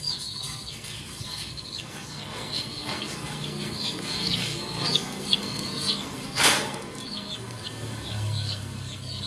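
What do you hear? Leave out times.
A flock of young chicks peeping nonstop: many short, high cheeps, each sliding downward, over a low rumble.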